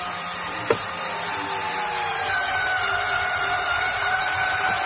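Small cordless electric screwdriver running continuously as it drives a screw into a melamine-covered particle-board shelf, its motor whine dropping slightly in pitch, with a single click about a second in.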